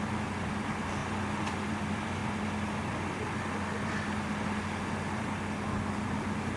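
Steady background noise with a low, even hum, and one sharp click near the end.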